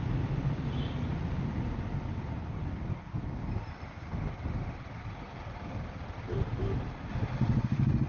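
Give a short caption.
Motorcycle ride in road traffic: steady engine, wind and road noise.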